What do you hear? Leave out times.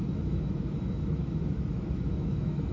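Steady low rumble heard inside the cabin of an Airbus A319 during taxi, its jet engines running at idle.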